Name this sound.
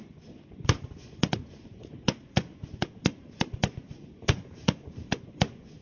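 fireworks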